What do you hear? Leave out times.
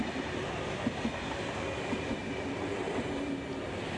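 Alstom AGV high-speed electric multiple unit passing through a station.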